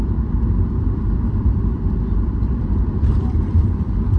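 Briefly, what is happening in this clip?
Boeing 737-800 cabin noise during taxi, heard from inside over the wing: a steady low rumble from the CFM56-7B engines at taxi power as the airliner rolls along the taxiway.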